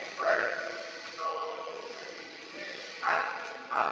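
Amplified voice over a public-address system, echoing in a large hall, in four short calls, as race control counts down to the start.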